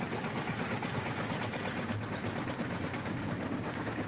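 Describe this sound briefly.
Portable concrete mixer with lift hopper running steadily.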